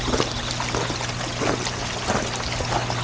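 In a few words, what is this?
footsteps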